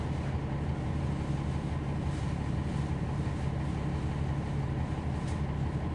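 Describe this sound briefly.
NABI 416.15 (40-SFW) transit bus heard from inside the cabin, its Cummins ISL9 diesel engine running steadily at an even level.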